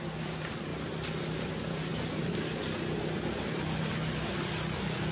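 A steady low engine-like hum, with a thin high steady whine above it and a few faint soft ticks.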